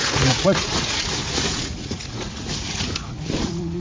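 Rustling and crackling of dry brush and undergrowth as someone moves through it, loudest in the first two seconds and then easing off.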